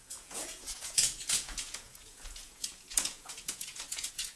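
Irregular sharp clicks and taps of a beagle's nails on a hardwood floor as it moves about.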